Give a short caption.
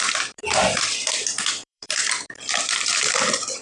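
Plastic Doritos chip bag crinkling as a hand reaches in and rummages for a chip.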